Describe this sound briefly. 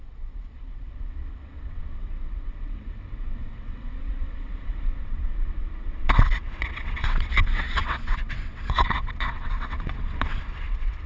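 Low steady rumble of a car driving.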